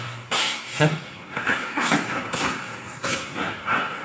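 A dog moving about on a laminate floor, making a string of short, irregular noises about every half second.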